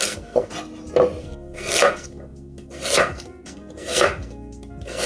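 Kitchen knife cutting through large Korean radishes (mu) on a cutting board. It makes a few quick strokes at first, then single cuts about once a second, each ending in a sharp knock on the board.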